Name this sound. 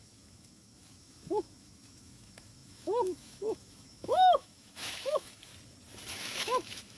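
animal calls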